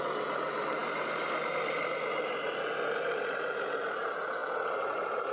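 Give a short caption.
Radio-controlled Volvo articulated dump truck model whirring steadily as its tipper body is raised on hydraulic rams.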